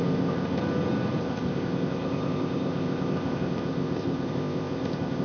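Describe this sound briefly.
Steady cabin noise inside an Airbus A320 descending on approach with its flaps extended: a constant rush of air and engine noise, with a steady hum and a few fainter, higher whines over it.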